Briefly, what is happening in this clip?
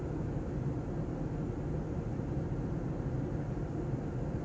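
Airbus A380 turbofan engines and rushing airflow in cruise flight, heard from inside the passenger cabin: a steady, deep drone that does not change.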